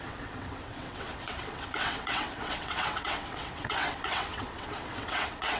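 A metal palette knife mixing paint on a palette: a run of short scraping strokes that starts about half a second in.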